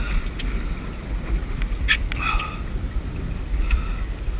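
Sea water lapping against a kayak hull, over a steady low rumble of wind on the microphone, with a few short clicks or splashes, the sharpest about two seconds in.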